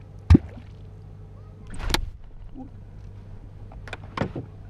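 A Perm-style catfish kvok slapped into the water, giving deep, gulping plops: one about half a second in, a longer splashy one about two seconds in, and two quick ones just after four seconds. The strikes are calls meant to draw catfish up from the bottom.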